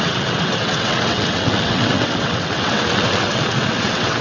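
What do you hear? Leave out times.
Cars and motorcycles circling on the vertical wooden wall of a 'well of death' stunt drum, their engines running hard together in a loud, continuous din.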